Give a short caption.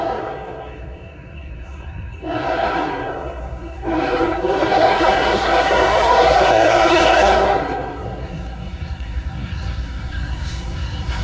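Diesel freight locomotive horn sounding a series of long and short blasts as the train approaches, louder each time.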